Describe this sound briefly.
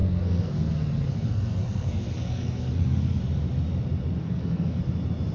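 Train passing on the railway line: a steady low rumble with a motor hum.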